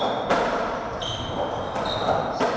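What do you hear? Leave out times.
Racketball rally on a squash court.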